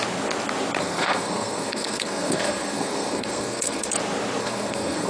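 Scattered light clicks and ticks from a small metal USB flash drive with a key ring being handled against a smartphone, with a short scrape about a second in and small clusters of clicks near one and a half and three and a half seconds in. A steady hiss runs underneath.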